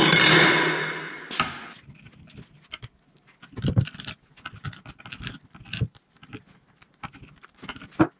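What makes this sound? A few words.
epoxy chips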